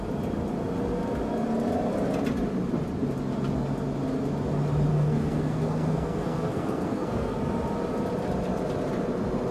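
BMW E30 325i's straight-six engine heard from inside the cabin while driven hard on track, with road and wind noise. Its pitch climbs, breaks off briefly about two and a half seconds in, holds steady, then climbs again near the end.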